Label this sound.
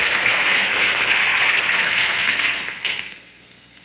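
audience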